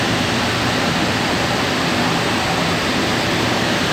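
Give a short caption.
Steady rushing noise, an even hiss with no strokes or clicks standing out.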